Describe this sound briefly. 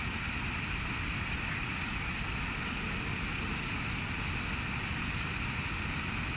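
A small stream bubbling and flowing steadily.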